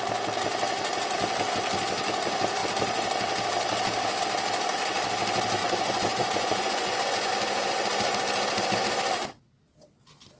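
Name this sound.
sewing machine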